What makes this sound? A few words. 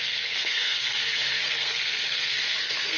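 frying oil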